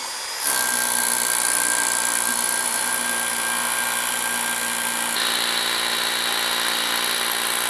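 Corded hammer drill boring into a concrete floor: the motor runs lightly at first, then from about half a second in it drills steadily at full load with a constant pitch.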